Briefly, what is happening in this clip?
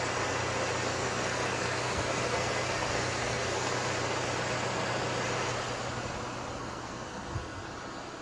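Renault Laguna II's 2.0-litre F4R inline-four petrol engine idling steadily.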